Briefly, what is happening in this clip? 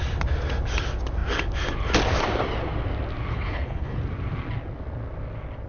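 Film gunfire.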